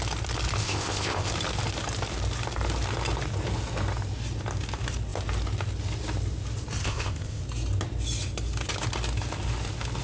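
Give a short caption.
Thin blocks of reformed gym chalk crunching and snapping as they are crushed in the hands, a steady stream of dry crackles with sharp snaps, over a steady low hum.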